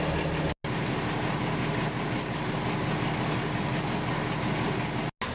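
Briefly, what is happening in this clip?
Stone grist mill running and grinding corn: a loud, steady mechanical rumble with a constant rattle and a low hum.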